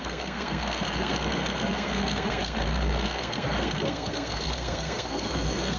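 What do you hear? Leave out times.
Wind rushing over the microphone of a bike-mounted camera riding in a pack of road racing bikes, with a steady rumble and the whir of tyres and drivetrains.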